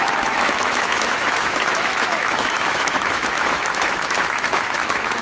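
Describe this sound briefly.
Audience applauding. The applause breaks out suddenly and holds steady throughout.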